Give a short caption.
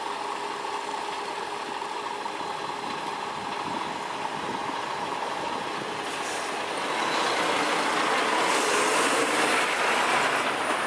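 Road traffic at close range.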